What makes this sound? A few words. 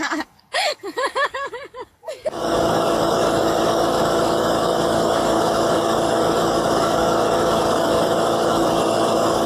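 toad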